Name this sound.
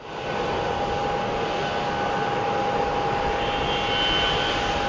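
jet engine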